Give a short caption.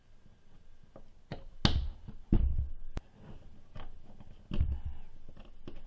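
Small clicks and taps of ball bearings being handled and pressed into a plastic RC buggy kingpin, with a few dull thumps against the work table.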